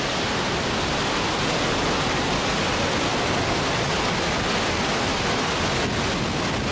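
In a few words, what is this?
floodwater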